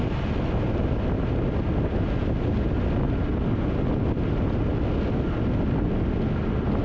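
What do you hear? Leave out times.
Triumph Tiger 1200 motorcycle cruising at highway speed: a steady rush of wind on the microphone over the drone of engine and tyres, with a faint steady whine.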